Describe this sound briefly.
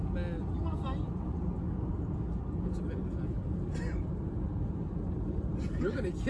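Steady road and engine noise inside a moving car's cabin, a low, even rumble.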